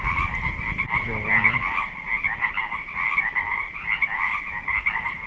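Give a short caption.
A chorus of frogs croaking: rapid pulsed calls repeating without a break.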